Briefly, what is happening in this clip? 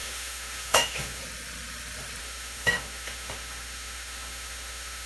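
Bean sprouts and cherry tomatoes frying in oil in a nonstick pan, with a steady sizzle. A few short sharp clicks and knocks are scattered through.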